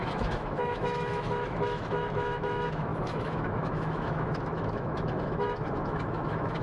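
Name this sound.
car horn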